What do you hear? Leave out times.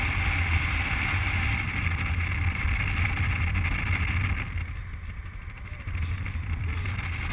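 Wind rushing over a camera microphone held out of a moving car's window, with a low rumble of road and tyre noise.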